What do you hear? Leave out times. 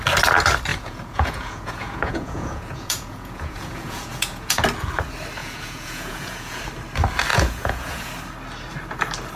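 Kitchen utensils tapping and scraping in a plastic mixing bowl of pie-crust dough: scattered light clicks and knocks with pauses between.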